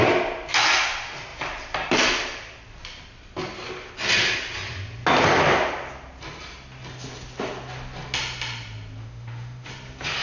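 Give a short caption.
Wooden chair knocking and creaking as its legs and frame are tugged and wrenched by hand: a string of irregular knocks against the floor and wood.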